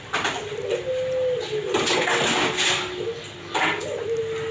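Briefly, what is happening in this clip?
A dove cooing repeatedly in the background, a run of low coos that hold or fall slightly in pitch. Short sharp clicks and knocks come through it.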